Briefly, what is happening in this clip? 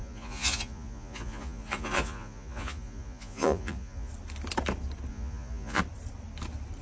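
Small plastic diamond-painting bead bottles clicking and clacking as they are picked up and set down into a clear plastic storage case, in irregular light taps. A steady low hum runs underneath.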